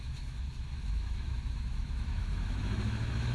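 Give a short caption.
Piper Super Cub's piston engine and propeller heard from inside the cockpit: a low, even rumble at reduced power.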